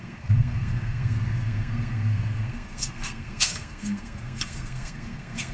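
Crisp, crackly bites and chewing of chicharon bulaklak, deep-fried pork intestine, in the second half. Before that, a low hum starts about half a second in and lasts about two seconds.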